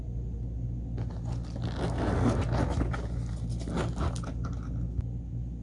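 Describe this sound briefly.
Metal zipper on a cosmetic pouch being unzipped.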